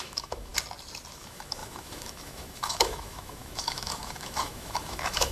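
Irregular small clicks and scrapes of a metal-framed wall socket insert and its wires being worked by hand into a flush-mounted wall box.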